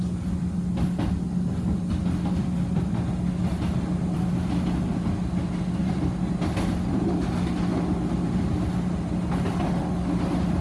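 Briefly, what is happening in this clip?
CTA 2600-series rapid-transit railcar running at speed, heard from inside the car by the door: a steady low rumble of wheels on rail with a constant motor hum, and a few sharp clicks over rail joints.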